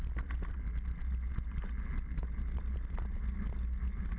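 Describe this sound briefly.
Steady low rumble of a mountain bike's knobby tyres rolling on a concrete road and wind buffeting a seatpost-mounted action camera, with scattered short rattles and knocks as the bike and camera mount jolt over the surface.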